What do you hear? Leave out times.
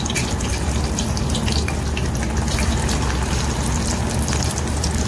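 Marinated veal pieces deep-frying in a pan of hot oil: a steady sizzle full of small crackles and pops.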